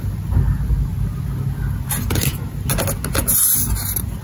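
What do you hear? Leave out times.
Angel Wisdom Tarot cards being handled one at a time: several short papery slides and rustles as cards are drawn off the deck and laid aside, with a few light taps.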